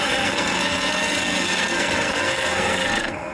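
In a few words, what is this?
lathe turning tool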